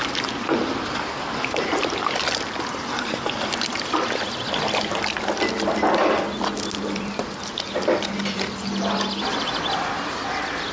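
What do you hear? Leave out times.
Outdoor background sounds: birds chirping, a run of animal calls in the latter part, and scattered clicks and knocks.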